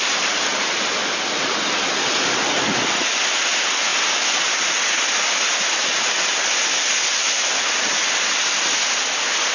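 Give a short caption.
Heavy storm surf from a typhoon swell: a steady rush of breaking waves.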